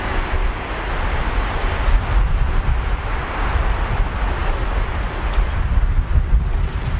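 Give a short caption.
Twin jet engines of a Boeing 767-300F freighter running as the airliner rolls along the runway for takeoff: a broad, even rush of engine noise over a low rumble.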